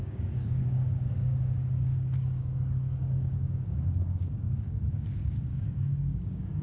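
Low, steady engine drone of an unseen motor vehicle; its pitch dips a little about three and a half seconds in and comes back up near the end.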